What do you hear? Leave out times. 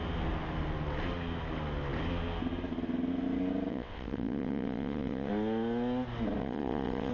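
2006 KTM 125 EXC's two-stroke single-cylinder engine accelerating up through the gears in quick shifts. It cruises at steady revs, slows with falling revs.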